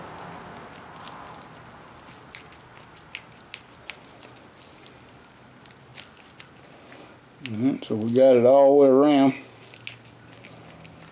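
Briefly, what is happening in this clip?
Sticky wheel bearing grease squelching and clicking as gloved hands press it through a tapered roller bearing to pack it: quiet, with many small sharp clicks.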